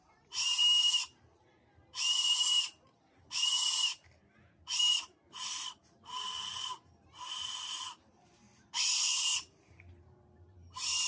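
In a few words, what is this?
whistle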